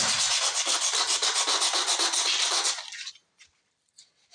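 Wet 320-grit sandpaper rubbed by hand over the metal brake shoe plate of a Honda CD 70, in quick, even back-and-forth strokes. It is a rhythmic, scratchy rasp that stops about three seconds in.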